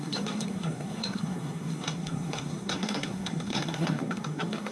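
Small irregular plastic clicks and rattles of electrical wires and wire connectors being handled and joined by hand in a fluorescent light fixture's ballast wiring. There is one sharper click about a second in, and the clicking grows busier around three to four seconds in.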